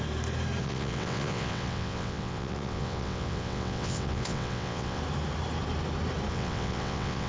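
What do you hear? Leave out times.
Opel Kadett C's engine running on the move, heard from inside the cabin.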